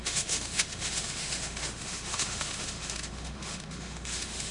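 Paper burger wrapper crinkling and rustling in irregular bursts as the burger is handled, over a low steady hum.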